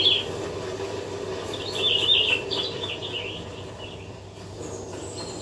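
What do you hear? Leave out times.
Bird chirps from a nature demo soundtrack, heard through the TV and projector speakers.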